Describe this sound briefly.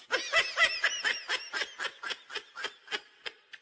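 A person laughing hard in a long run of quick, pitched 'ha' pulses.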